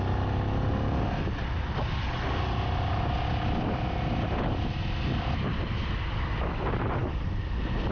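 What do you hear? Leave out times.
Small motorcycle's engine running while riding, its pitch rising and falling with the throttle and gear changes.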